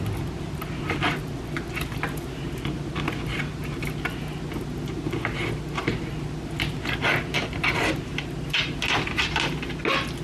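Kitchen knife cutting raw chicken breast on a plastic cutting board: scattered taps of the blade against the board, coming more often in the second half, with a few louder knocks near the end.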